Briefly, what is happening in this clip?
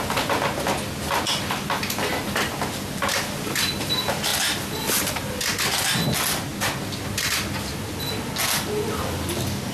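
Camera shutters clicking again and again at irregular intervals, about two dozen short sharp clicks.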